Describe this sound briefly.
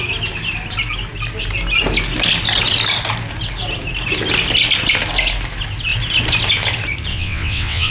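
A flock of chickens clucking and calling continuously, with a few sharper, louder moments scattered through and a steady low hum underneath.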